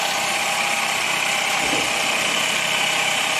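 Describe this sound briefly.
An upright vacuum cleaner's motor runs steadily with a whine as it goes over carpet.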